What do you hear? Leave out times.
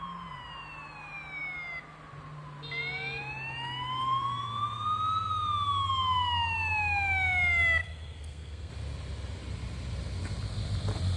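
Wailing siren of an approaching escort vehicle.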